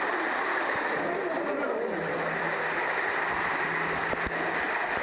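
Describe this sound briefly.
Water rushing through an enclosed tube water slide as riders slide down it, a loud steady rush.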